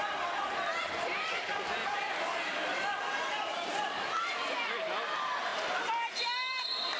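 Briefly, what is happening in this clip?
Wrestling spectators and coaches shouting over one another in a gym, many voices overlapping.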